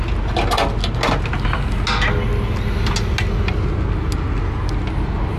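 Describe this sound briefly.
Gear being handled in a work van: a plastic pump sprayer and its hoses are pulled off the rack, giving several clanks and knocks.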